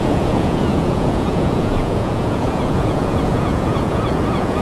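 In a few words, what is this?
ocean surf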